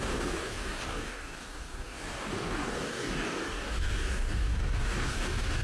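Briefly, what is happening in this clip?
Sea waves breaking and washing up the beach.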